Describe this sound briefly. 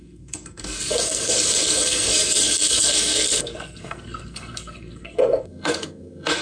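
A plastic produce pack crinkling.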